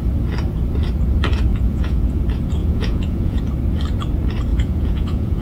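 A person chewing a mouthful of food with the mouth close to the microphone: faint, irregular small clicks of the mouth and food throughout, over a low steady hum.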